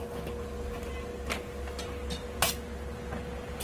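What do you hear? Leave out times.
Electric arc welder humming steadily.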